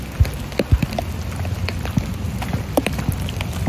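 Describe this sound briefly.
Light rain falling steadily, with heavy drops from the tree overhead landing as irregular sharp taps.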